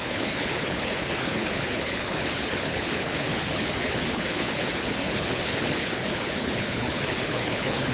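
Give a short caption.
Steady, even rush of flowing river water.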